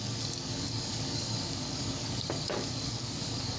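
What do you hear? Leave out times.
Sliced carrots, onions and peppers sizzling in a frying pan as sweet soy sauce is poured over them, over a steady low hum.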